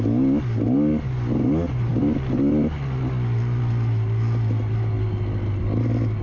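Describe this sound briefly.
GasGas MC125 single-cylinder two-stroke motocross engine being ridden, revving up and down continually through the gears.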